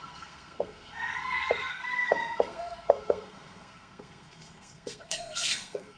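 Marker pen writing on a whiteboard: short squeaks and sharp ticks as the letters are drawn, with a brief high squeal between about one and two seconds in and a quick swipe of the tip near the end.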